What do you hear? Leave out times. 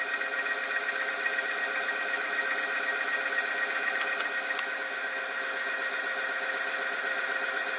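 Oil film strength test machine running under load: its electric motor turns a steel ring through the oil bath while a weighted lever presses the test sample against it, giving a steady whine and squeal of metal rubbing through an oil film.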